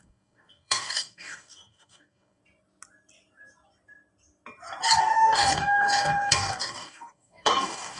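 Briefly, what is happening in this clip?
A metal spoon clinking and scraping against a ceramic bowl while stirring eggplant in sambal, a few separate clinks.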